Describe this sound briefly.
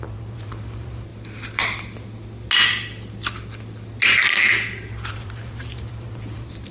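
Hands handling soft modelling clay and its plastic container: scattered small clicks and taps, with a few longer sticky, crackly squishes as the clay is pressed and kneaded, over a faint steady low hum.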